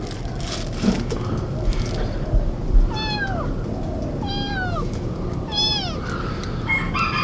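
Young kitten meowing three times, each a short high call that falls in pitch.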